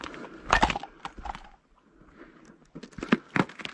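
Footsteps crunching in snow, irregular steps that pause for about a second in the middle and then go on.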